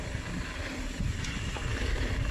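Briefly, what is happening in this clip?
Mountain bike descending a dirt trail at speed: wind rushing over the microphone and tyres rolling over the dirt, with occasional knocks and rattles as the bike hits bumps.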